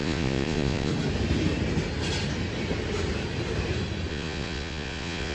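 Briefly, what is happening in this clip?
Freight cars of a Florida East Coast Railway train rolling past: autoracks, open hoppers and tank cars, their steel wheels rumbling on the rails.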